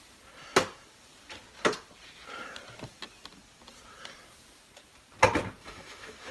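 A handful of sharp knocks and clatters as plastic-packaged toys are handled and set on a closet shelf, the loudest a short cluster about five and a half seconds in.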